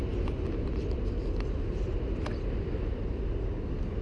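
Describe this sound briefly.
Loud, steady low rumble of outdoor city noise, with a few faint clicks.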